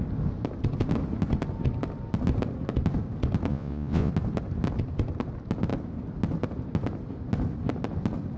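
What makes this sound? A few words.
fireworks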